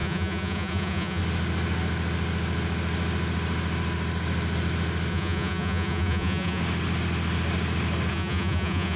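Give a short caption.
Diesel engine of a tracked armoured vehicle-launched bridge, running steadily at a constant speed.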